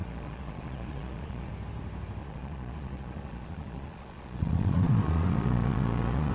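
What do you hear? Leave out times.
Commercial Bobcat zero-turn mower's engine idling low and steady.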